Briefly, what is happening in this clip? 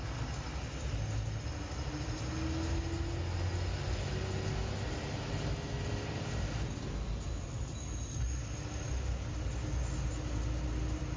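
Ashok Leyland bus's diesel engine running on the road as a heavy low drone.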